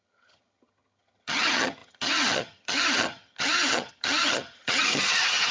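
Cordless drill driving a hole saw into a plastic freshwater tank. The motor is run in five short bursts, its whine rising and falling each time, then held on for a longer run from about five seconds in.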